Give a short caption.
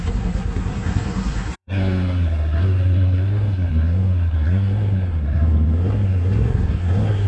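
ATV engine running under load on a steep trail climb.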